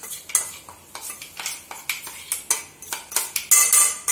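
Stainless steel mixer-grinder jar clinking and scraping against a steel plate as ground masala powder is scraped and tapped out of it: a run of quick metallic taps, about two or three a second, the loudest near the end with a short ring.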